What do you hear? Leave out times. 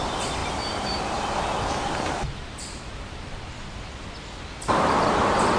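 Steady outdoor background hiss with no clear single source.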